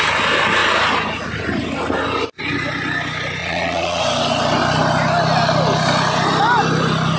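Steady low engine hum with rolling road noise from the vehicle towing an open farm wagon along a gravel lane, starting after a brief dropout about two seconds in and growing a little louder. Faint voices can be heard at times.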